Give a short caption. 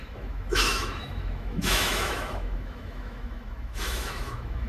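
A man's forceful breathing through the mouth during a set of dumbbell lateral raises.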